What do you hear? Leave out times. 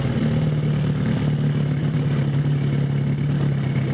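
1947 Johnson TD-20 5 hp two-stroke outboard motor running at a steady, even speed, driving the boat along.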